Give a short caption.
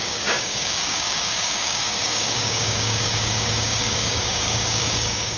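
Tool post grinder on a lathe grinding a spinning steel part: a steady hiss.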